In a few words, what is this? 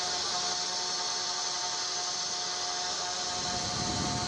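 CNC router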